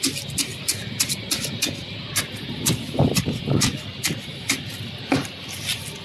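A hand tool jabbed again and again into soil mixed with eggshells and peel scraps in a plastic pot, working the kitchen waste into the soil: a string of short, sharp knocks and crunches, irregular, about two to three a second.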